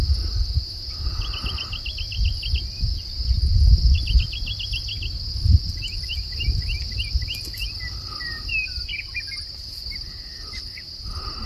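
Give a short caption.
Steady, high-pitched insect chorus, typical of crickets, with short bird chirps and trills scattered through it.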